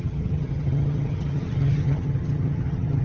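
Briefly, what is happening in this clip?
Ford F-450 Super Duty's Power Stroke diesel engine rumbling from inside the cab as the truck pulls away and picks up speed.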